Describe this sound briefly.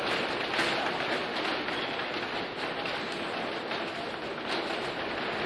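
Many fencers' feet stepping and stamping together on a hard sports-hall floor in a footwork drill: a dense, irregular crackle of footfalls that echoes in the hall.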